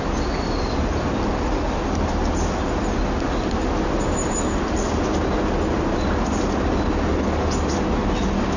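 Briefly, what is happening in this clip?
A flock of small birds calling in trees and undergrowth: many short, high, thin calls scattered throughout, over a steady low background rumble.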